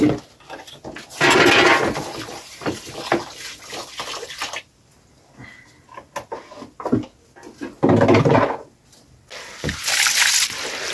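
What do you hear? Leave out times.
Scattered knocks and a short loud burst of noise.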